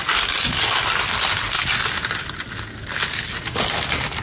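Clear plastic cover sheet on a diamond-painting canvas crinkling as hands smooth and straighten the canvas flat, busiest in the first second or so, then softer, scattered rustles.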